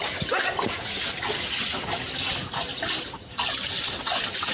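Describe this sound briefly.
Water splashing and sloshing as hands stir and scoop in a small tarpaulin-lined tub pond.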